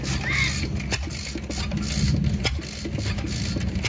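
Witte single-cylinder stationary gas engine running extremely slowly from cold, with sharp clacks about twice a second over a steady low drone. It is turning so slowly that it sounds like a hit-and-miss engine.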